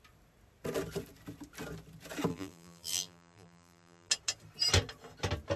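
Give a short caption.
Split firewood knocking and clattering as it is loaded into the firebox of a small steel sauna stove.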